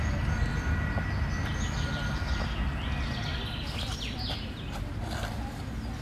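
Park ambience: a steady low rumble of distant traffic with birds chirping over it, the chirping busiest in the middle.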